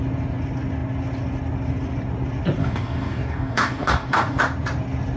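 Five quick, sharp crackles at about four a second, a little past the middle, from hands working the boiled balut egg over its paper wrapper, over a steady low hum.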